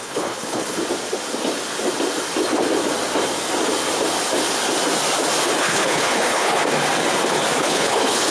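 A C58 steam locomotive passes close with a hiss and a rhythmic clatter, followed by its passenger coaches rolling by on the rails. The sound grows steadily louder until about halfway through, then holds.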